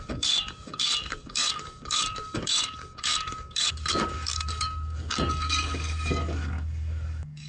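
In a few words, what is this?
ratchet wrench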